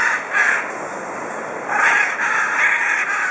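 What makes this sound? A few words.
macaw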